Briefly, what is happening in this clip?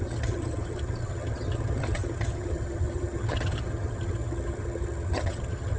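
Segway Ninebot ES1 electric kick scooter rolling along asphalt: heavy wind rumble on the microphone over steady tyre noise, with scattered clicks and rattles as it goes over bumps.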